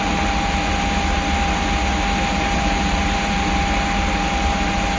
Railway tracks near the station at night. Dispatchers' negotiations. Passage of a freight train. Passage of a diesel locomotive.
Recorder: Tascam DR-40
Place: Omsk railway station.
Recorded at 2014-05-02.